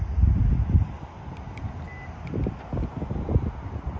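Wind rumbling on the microphone, strongest in the first second and gusting again later. Over it come a couple of faint clicks and one short faint beep a little past the middle, as the 2019 Lincoln MKC responds to its key fob's lock and unlock buttons.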